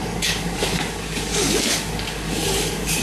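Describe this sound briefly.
Folded fabric bedding and its satin ribbon being handled and untied, in several short, irregular rustles.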